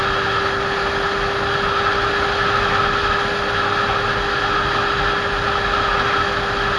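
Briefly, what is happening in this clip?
Kawasaki Z800's inline-four engine holding a steady note while cruising, over a steady rush of wind and road noise.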